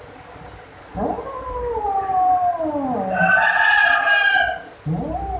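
Cat yowling at another cat in a territorial standoff: one long drawn-out wail starting about half a second in that rises and then falls, turning harsher and louder near its end, followed by a second, shorter yowl at the end.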